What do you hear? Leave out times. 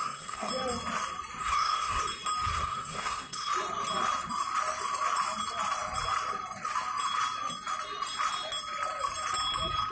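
Small bells jingling continuously as people walk along, with crowd voices under them.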